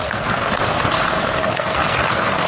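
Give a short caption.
A MEMU electric passenger train running at speed, heard from beside an open coach window: a steady rush of wheel-on-rail and wind noise with no clear pauses or changes.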